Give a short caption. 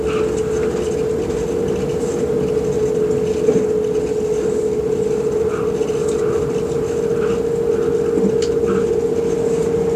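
Running noise heard from inside the carriage of a moving electric train: a steady rumble with a constant, unchanging whine held at one pitch.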